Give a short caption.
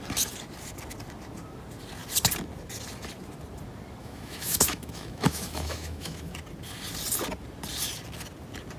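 Polaroid-style photo cards being flipped and slid against each other by hand, with plastic packaging crinkling: a string of short, irregular swishes and rustles.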